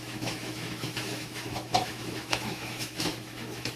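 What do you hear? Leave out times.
Cats crunching dry kibble from plates: faint, irregular small clicks and crunches over a low steady hum.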